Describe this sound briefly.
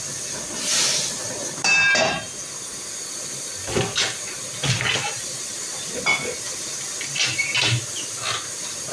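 Steady sizzling hiss of garlic and onion frying in a pan, with kitchen handling noises over it.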